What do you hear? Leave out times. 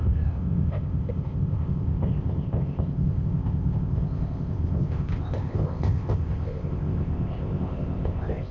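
Open passenger carriages of the Brienz Rothorn Bahn rack railway running steadily along the track with a continuous low rumble, heard from on board, with passengers talking over it.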